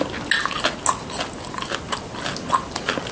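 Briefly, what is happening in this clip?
Close-miked crunching and chewing of a spicy papaya salad with crispy toppings: crisp, crackly bites coming thick and fast.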